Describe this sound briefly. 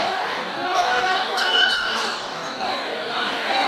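Basketball bouncing on an indoor court under the chatter and shouts of a packed crowd of spectators.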